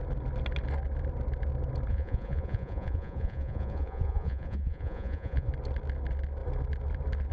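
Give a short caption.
Wind buffeting the microphone of a GoPro on a moving bicycle: a loud, steady, deep rumble with frequent rattling clicks from the bike over the road surface.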